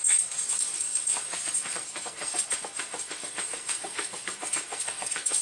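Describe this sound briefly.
Havanese dog pawing and scratching rapidly under a bed to get at a bone.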